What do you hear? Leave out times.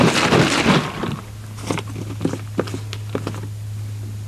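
Water and Bora-Care sloshing inside a plastic jug as it is shaken to rinse it.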